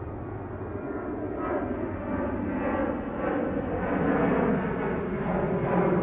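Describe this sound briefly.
Boeing 737 jetliner's twin jet engines at climb power as it passes overhead after takeoff.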